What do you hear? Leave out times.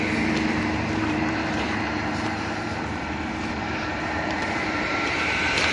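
Road traffic passing by.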